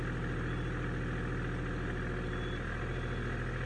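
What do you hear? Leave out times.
New Holland T1510 compact tractor's three-cylinder diesel engine running steadily.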